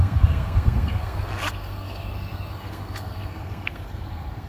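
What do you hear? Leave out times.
Small solar-powered exhaust fan running.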